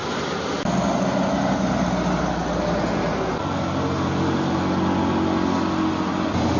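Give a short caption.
Mitsubishi Canter dump trucks' diesel engines working hard up a hill under full beds of sand, in a series of passes that change abruptly from one truck to the next.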